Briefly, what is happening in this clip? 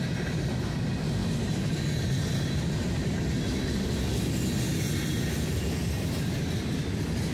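Freight train cars rolling past close by: a steady, loud rumble and rattle of steel wheels on the rails and of the car bodies, with a faint high squeal from the wheels.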